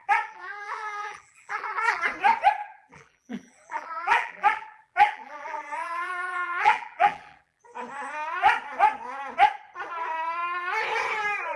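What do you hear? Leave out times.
Huskies howling and 'talking' at each other: long wavering calls that slide up and down in pitch, broken by short barks and yips, going almost without pause.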